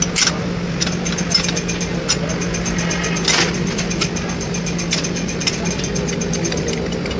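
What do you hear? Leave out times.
A motor running steadily in the workshop, a low even hum, with a few sharp metallic clinks of hand tools and a steel bar against the crankshaft of a stripped diesel engine block.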